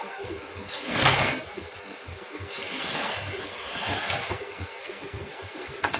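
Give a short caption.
Cotton fabric rustling in swells as it is gathered and folded by hand.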